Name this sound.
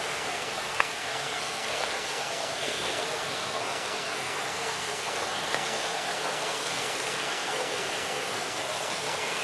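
running water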